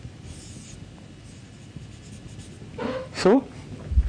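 Marker pen drawing on a whiteboard: a few short, faint strokes in quick succession.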